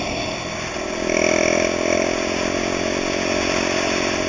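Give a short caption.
Honda Dax's small four-stroke single-cylinder engine running under way, its pitch rising and falling as the throttle is worked and gears are changed.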